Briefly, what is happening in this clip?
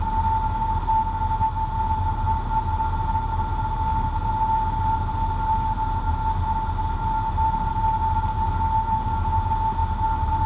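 Cessna 150J's Continental O-200 four-cylinder engine and propeller running steadily, heard inside the small cockpit as a low rumble with a steady high whine on top.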